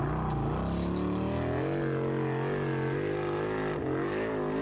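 Formula Offroad hill-climb buggy's engine running hard under full load as it climbs a steep gravel slope. It holds a steady high-rev note, then wavers up and down near the end.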